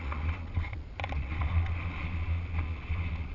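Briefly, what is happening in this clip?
Motorcycle engine idling with a low steady rumble while the bike stands still, with wind gusting on the microphone.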